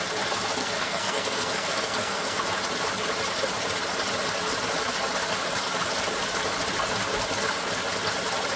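Pumped water gushing steadily into a wooden trough, a churning, splashing rush; the pump itself is nearly silent, so the water is what is heard.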